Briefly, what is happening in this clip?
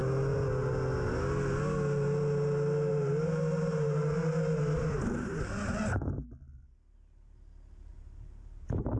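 6S FPV quadcopter's 2406 brushless motors and Gemfan propellers whining in flight.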